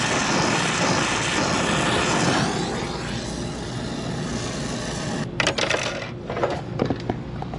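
Brazing torch flame rushing steadily, easing off about two and a half seconds in, followed by a series of light metallic clinks and taps.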